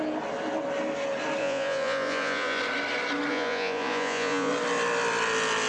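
A racing powerboat's engine running at high revs as the boat passes at speed. Its pitch holds steady, then falls slowly through the second half.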